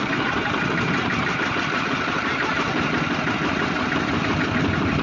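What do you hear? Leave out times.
Single-cylinder Kubota diesel engine of a two-wheel walking tractor (power tiller) chugging with an even, fast thump as it hauls a trailer of rice sacks.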